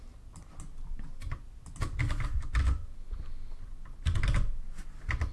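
Computer keyboard keystrokes, scattered clicks coming in short irregular bunches, as code is copied and pasted into an editor.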